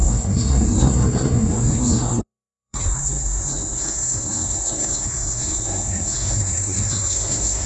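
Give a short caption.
Insects droning steadily at a high pitch.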